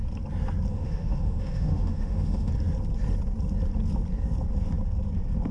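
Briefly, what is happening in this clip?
Steady low rumble of wind buffeting an action camera's microphone, mixed with tyre and frame noise from a cyclocross bike rolling over bumpy grass and dirt, with a few faint knocks.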